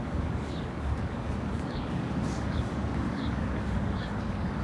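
Footsteps on a paved path at a steady walking pace, about one step every 0.7 seconds, over a low steady rumble of wind or distant traffic.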